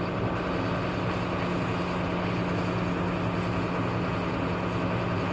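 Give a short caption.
Truck's diesel engine running steadily at a raised idle of about 1200 rpm while the air compressor builds brake air pressure.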